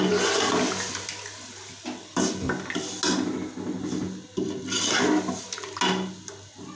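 Steel ladle stirring beef in a watery yogurt masala in an aluminium pressure cooker: wet sloshing with about five sharp strokes and scrapes against the pot. The yogurt has released its water during the frying (bhunai).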